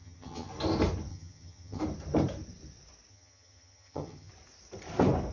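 Irregular knocks and scrapes of objects being handled and set down, five in all, with a pause between the fourth and fifth. A steady high insect trill runs underneath.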